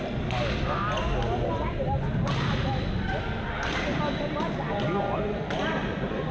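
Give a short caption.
Badminton rackets hitting shuttlecocks on several courts, a steady scatter of sharp cracks through the whole stretch, among players' voices, all echoing in a large gym hall.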